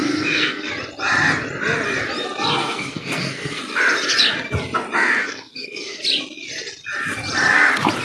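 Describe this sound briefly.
Small birds chirping over and over, with chickens clucking now and then.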